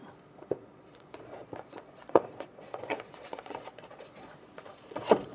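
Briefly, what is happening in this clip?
Intermittent clunks, clicks and scrapes of a car battery being set down in its tray and its cable and hold-down hardware being handled in the engine bay.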